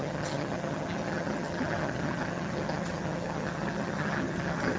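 Steady engine and road noise inside a city bus on the move, with a faint steady hum.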